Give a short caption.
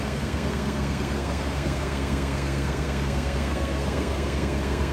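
Steady rush of a flooded river in spate.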